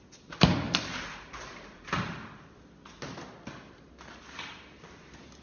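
Football kicked hard off a holder: a sharp thud that rings on in a large, echoing barn. A second heavy thud comes about a second and a half later, then a few lighter knocks.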